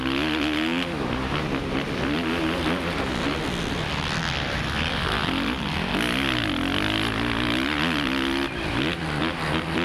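Suzuki RM-Z450 motocross bike's single-cylinder four-stroke engine revving up and down over and over as the rider works the throttle through the turns, heard close from the rider's helmet with wind rushing past.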